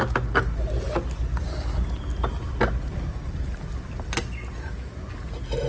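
Soup bubbling in a terracotta clay pot, with scattered light clicks and taps as chopsticks push greens down into the broth.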